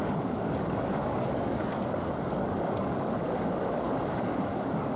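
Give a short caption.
Steady wind noise on the microphone over a wash of water.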